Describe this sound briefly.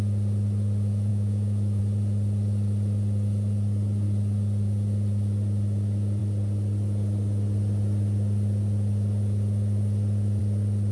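C-130 Hercules turboprop engines and propellers droning steadily, heard inside the aircraft's cabin.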